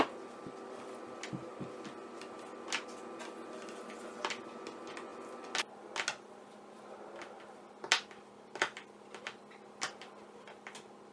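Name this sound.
handling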